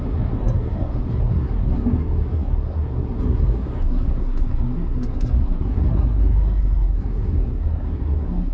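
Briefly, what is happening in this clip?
Truck's diesel engine and road noise heard from inside the cab while driving: a steady low rumble with a faint hum.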